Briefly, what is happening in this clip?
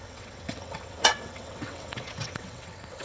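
A metal ladle and wire strainer clinking against a metal cooking pan.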